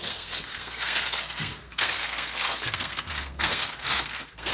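Aluminium foil being unrolled and crinkled as it is pressed over a baking tray, an irregular run of sharp crackles and rustles.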